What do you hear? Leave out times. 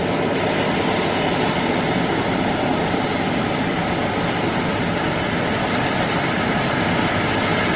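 B-24 Liberator's four Pratt & Whitney R-1830 radial engines running at low taxi power, a steady drone that grows slightly louder as the bomber taxis closer.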